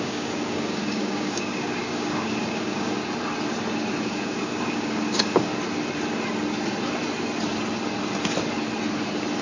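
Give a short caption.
A steady low mechanical hum.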